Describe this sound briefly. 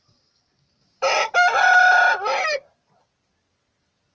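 Game roosters crowing several times in a row.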